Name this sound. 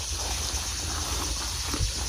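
footsteps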